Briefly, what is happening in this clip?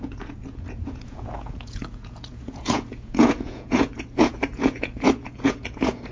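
Close-miked eating sounds of creamy carbonara Buldak spicy noodles.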